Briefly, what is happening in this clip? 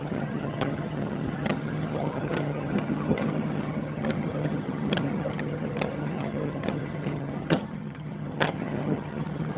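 A rifle drill squad's boots stamping on pavement in unison.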